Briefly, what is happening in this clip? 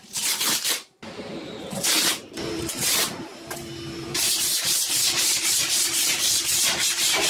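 Sanding.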